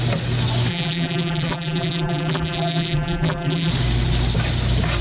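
Pork snout and chicken neck adobo sizzling in a wok as its sauce cooks down to dry, with scattered light clicks. A steady low hum runs underneath.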